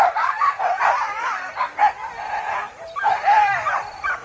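A pack of boar-hunting dogs yelping and baying, several voices overlapping, in two stretches with a short lull about two seconds in.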